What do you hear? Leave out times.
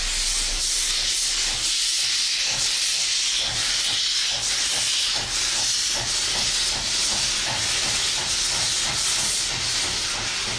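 Steam locomotive letting off steam in a loud, continuous hiss.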